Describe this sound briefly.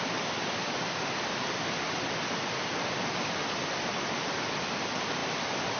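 Forest stream rushing and splashing over small cascades between mossy boulders: a steady, even rush of water that doesn't change.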